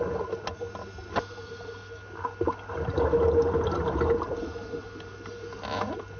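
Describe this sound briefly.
Scuba diver breathing underwater through a regulator.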